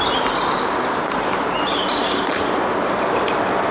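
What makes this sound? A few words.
bird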